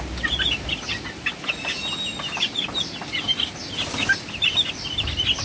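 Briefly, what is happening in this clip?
A brood of one-month-old Sweater-cross gamefowl chicks peeping constantly, many short high peeps overlapping one another.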